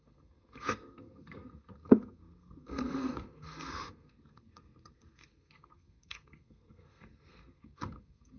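Wet mouth smacks and clicks from tasting and licking a Slime Licker liquid sour candy, with scattered sharp clicks (the loudest about two seconds in) and a short rustling patch around three seconds in from handling the plastic candy containers.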